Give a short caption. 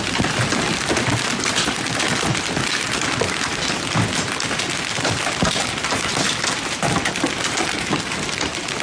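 Hailstones pelting the water of a swimming pool and the hard ground around it: a dense, steady clatter of splashes and many sharp knocks.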